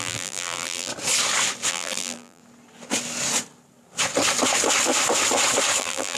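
Batik dye solution being stirred by hand in a basin, the stirrer scraping and sloshing. Uneven strokes for about two seconds, a short pause, then quick strokes about five a second.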